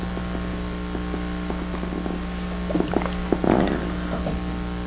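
A woman sipping water from a small glass and swallowing, with a few soft sounds about three to four seconds in, over a steady low electrical hum.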